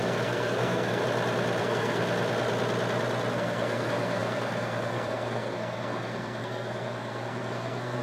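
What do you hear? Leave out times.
GMC CCKW truck's straight-six engine idling steadily.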